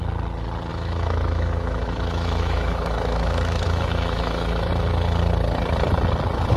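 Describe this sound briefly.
Helicopter flying low and close, a loud steady rotor beat with a hum of steady engine tones.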